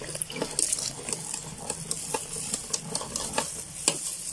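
Wire whisk stirring a flour-and-water batter in a plastic bowl: faint, irregular clicks and scraping of the wires against the bowl, with water being poured in at the start.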